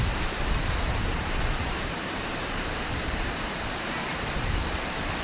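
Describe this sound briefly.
Waterfall and river rapids rushing steadily on the Brooks River.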